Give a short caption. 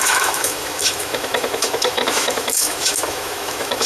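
Metal link watch bracelet clinking and clicking as the watch is handled and turned over, in many irregular sharp clicks.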